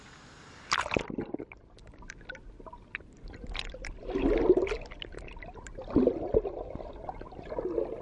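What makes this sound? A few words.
river water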